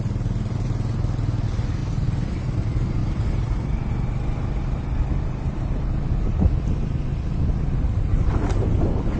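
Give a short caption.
Motorbike engine running steadily as it rides along, with rushing air and road noise.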